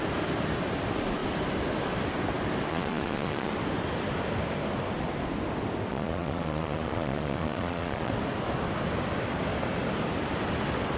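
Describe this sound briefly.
The Dungeness River running high and muddy, rushing steadily over its gravel bed and riffles in one unbroken wash of water noise.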